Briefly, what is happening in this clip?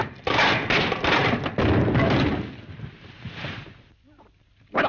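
A man falling into the water beside a paddle steamer's paddle wheel: a loud splash of crashing water with a few knocks.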